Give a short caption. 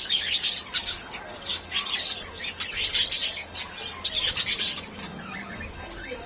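A flock of budgerigars chattering and chirping without pause, many short calls overlapping.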